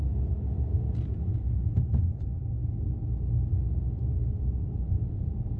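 Steady low in-cabin rumble of a Maruti Suzuki Alto 800 on the move: its small 800 cc engine running under light load, mixed with tyre and road noise, heard from inside the car. A couple of faint brief knocks come about one and two seconds in.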